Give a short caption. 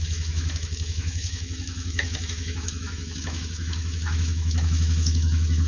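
Breaded banana pieces deep-frying in oil in a wok: a steady sizzle over a low, pulsing hum, with a few light clicks.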